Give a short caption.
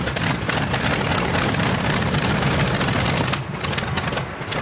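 Radial aircraft engine of a modified pulling tractor running flat out under load, with a dense crackling exhaust.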